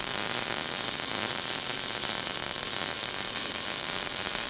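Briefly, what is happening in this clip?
MIG welding arc crackling and hissing steadily.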